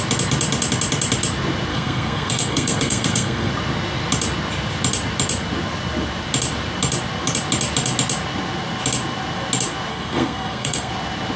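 Computer mouse button clicked in quick runs of about eight clicks a second, with single clicks and pairs in between.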